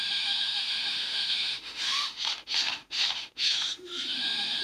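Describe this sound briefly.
LEGO Mindstorms EV3 robot's electric motors turning and tipping a Rubik's cube.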